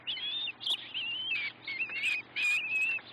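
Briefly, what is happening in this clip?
Ospreys calling.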